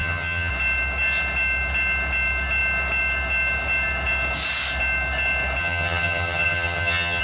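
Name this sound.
freight train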